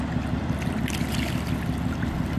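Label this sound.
engine drone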